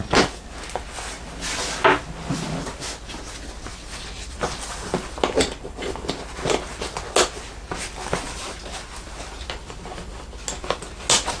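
Nylon plate carrier being fitted on the body and its side straps adjusted: soft rustling of fabric and webbing with a few sharp, scattered clicks from its fittings being handled.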